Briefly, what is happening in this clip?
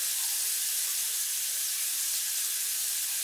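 Bathroom faucet running a thin, steady stream of water into a ceramic sink basin, an even hiss throughout.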